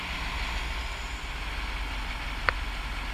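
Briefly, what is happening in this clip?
Truck crane's engine running steadily in the background while the boom works overhead, with a few light clicks.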